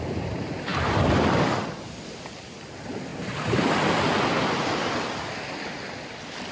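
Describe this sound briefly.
Small Mediterranean waves breaking and washing up a coarse sand beach with scattered pebbles.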